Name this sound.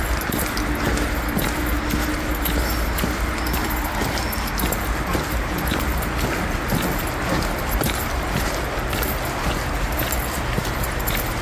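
footsteps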